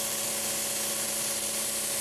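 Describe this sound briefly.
Siphon-feed air spray gun hissing steadily as it sprays paint, over a constant motor hum.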